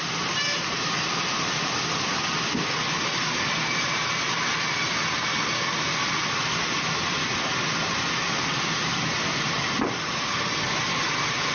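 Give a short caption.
Machinery running with a steady, loud hiss.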